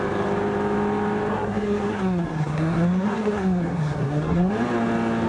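Rally car engine heard from inside the cabin, running hard at steady revs, then twice dropping in pitch and climbing back up, about two and four seconds in, as the driver lifts off and accelerates again.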